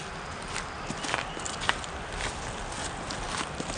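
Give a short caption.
Footsteps of a person walking on a gravel trail strewn with dry leaves, a run of short irregular scuffs and crunches.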